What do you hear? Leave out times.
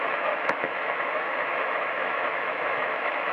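Medium-wave AM radio receiver giving only steady hiss and static, cut off above about 4 kHz, with no programme audible.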